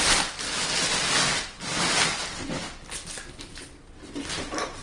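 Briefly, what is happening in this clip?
Clear plastic bag crinkling and rustling in irregular bursts as a computer case is pulled out of it and handled.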